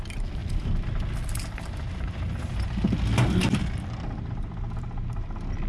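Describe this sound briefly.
Motorboat engine running steadily under way, a continuous low rumble.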